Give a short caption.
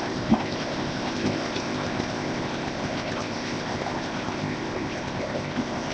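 Shallow river flowing steadily over rocks.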